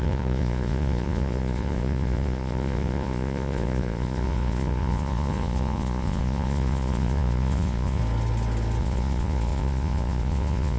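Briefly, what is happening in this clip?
Boat engine running steadily under way.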